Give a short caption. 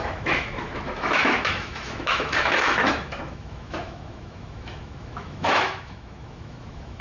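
Plastic packaging crinkling and rustling as a new pair of motorcycle mirrors is unwrapped and handled, in a string of short irregular crackles and knocks.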